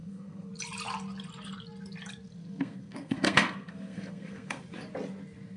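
Water poured from a large plastic jug into a drinking glass, splashing in the glass. A few sharp knocks come about three seconds in, and a thump near the end.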